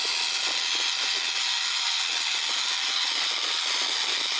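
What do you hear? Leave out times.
Helicopter in flight heard in the cabin through the intercom: a steady turbine whine over a rushing noise.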